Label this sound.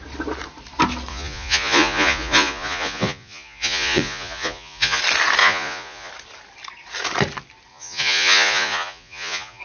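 spade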